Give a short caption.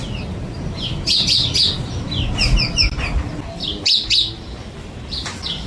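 A small bird chirping over and over in short, sharp calls.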